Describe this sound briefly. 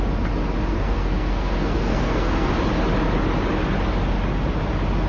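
Semi-truck diesel engine running steadily, a constant low hum heard from inside the cab.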